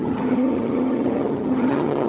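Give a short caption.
Ford Maverick V8 engine revved hard while the car stands still, the pitch climbing and dropping in several blips of the throttle.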